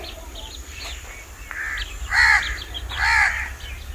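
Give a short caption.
A brood of newly hatched chicks peeping in quick, small high calls.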